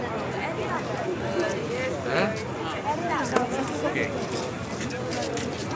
Paris, France - Tourists in front of the cathedral
A lot of tourists waiting in front of the Notre-Dame cathedral, some people giving food to the doves, a few people joking.
2 January 2019